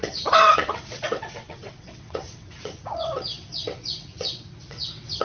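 Chickens clucking, with a run of short, high, falling chirps throughout and one louder call about half a second in.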